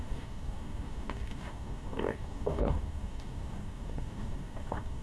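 Close-miked swallowing and gulping of someone drinking from a glass, with small wet mouth clicks scattered through and one louder gulp about three seconds in.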